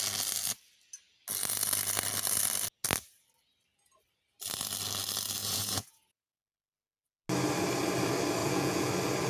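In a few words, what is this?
welder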